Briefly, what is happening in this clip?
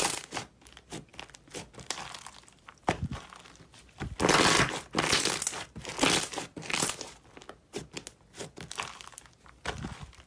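White slime mixed with beads being pressed, stretched and kneaded by hand, giving a run of crackling and crunching pops.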